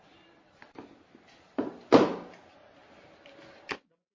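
A green plastic mixing bowl being handled on a granite countertop. There are a few light clicks, then two sharp knocks about two seconds in, the second the loudest, and a last click before the sound cuts out.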